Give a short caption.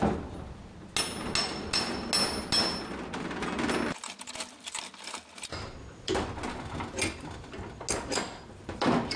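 Metal hand tools clinking and knocking against the steel flange of a car rear differential.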